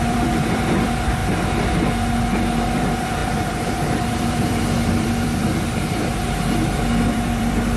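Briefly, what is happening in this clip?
Interior of a moving Railink airport train, an electric multiple unit: the steady running rumble of the carriage with a constant hum underneath.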